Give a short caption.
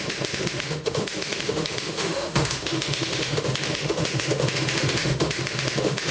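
Vintage manual typewriter being typed on fast and without let-up: a rapid stream of typebar strikes clacking against the platen, broken by a few brief pauses.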